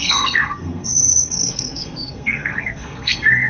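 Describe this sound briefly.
White-rumped shama calls: harsh chattering and chirps with a high, falling whistle.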